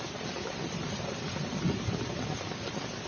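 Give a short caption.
Steady rain pouring on waterlogged grass and puddles.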